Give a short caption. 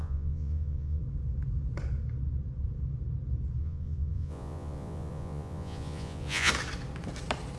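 Paper envelope being handled and opened.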